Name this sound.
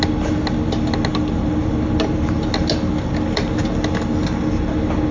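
clicks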